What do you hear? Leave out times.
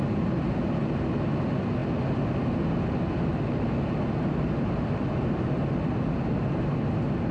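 Steady cabin noise inside a Boeing 737-800 in flight: the even rush of airflow over the fuselage and the drone of its CFM56-7B turbofan engines, unchanging throughout.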